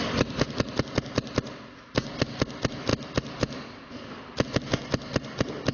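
Paintball markers firing rapid strings of shots, about five a second, in three bursts with short pauses between.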